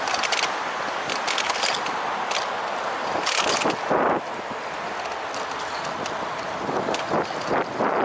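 Steady wind and tyre noise of a bicycle being ridden, with clusters of sharp clicks and rattles several times, loudest about three seconds in.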